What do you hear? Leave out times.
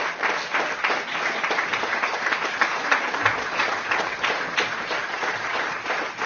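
Audience breaking into applause.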